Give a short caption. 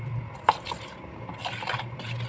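A metal spoon stirring and clinking against bowls while liquid ingredients are mixed, with many short irregular clinks over a low hum.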